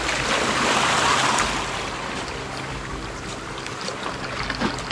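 Sea water washing and wind on the microphone, with a swell of wave noise in the first two seconds that then settles, over a steady low hum.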